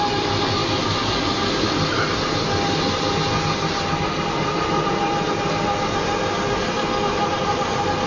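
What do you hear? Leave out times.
Rotary carpet-extraction machine running steadily as it cleans carpet: a constant whining hum from the spinning head and the vacuum pulling through the hose.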